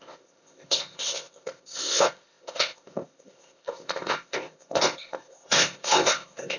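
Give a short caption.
Irregular knocks and clinks of glass panes and thin wooden strips being handled and set into a wooden window sash.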